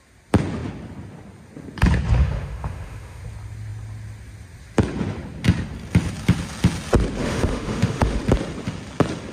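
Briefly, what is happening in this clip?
Aerial fireworks going off.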